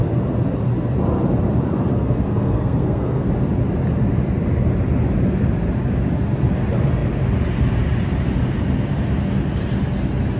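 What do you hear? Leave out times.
New York City subway train running along the track.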